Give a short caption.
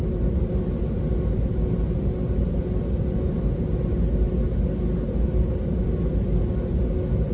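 Steady cabin rumble of a Boeing 737 airliner taxiing.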